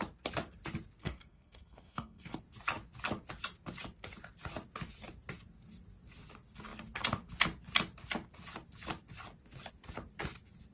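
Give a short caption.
A tarot deck being shuffled by hand.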